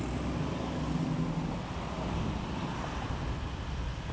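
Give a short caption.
Car driving on a motorway: steady rush of tyre and wind noise.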